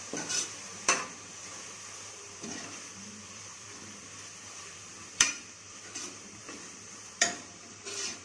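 Metal spoon stirring and scraping onion-tomato masala in a pressure cooker over a steady sizzle. Several sharp clinks of the spoon on the pot stand out, the loudest about five and seven seconds in.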